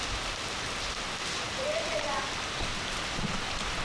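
Steady rain falling on a wet paved street.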